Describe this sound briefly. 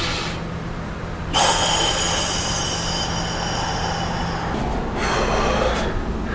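A man breathing heavily through his nose while flexing.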